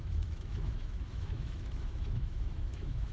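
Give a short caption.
Inside a car driving through a heavy rainstorm: a constant low rumble of wind and road noise with rain hiss on the windscreen.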